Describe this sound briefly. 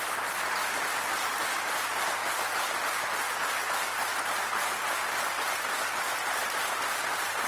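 A large assembly of parliamentarians applauding in a long standing ovation: dense, steady clapping held at an even level throughout.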